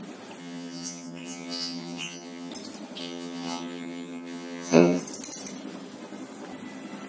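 Light clinks and taps of kitchen utensils against a metal pot while oil is poured for tempering, with one sharper clink about five seconds in.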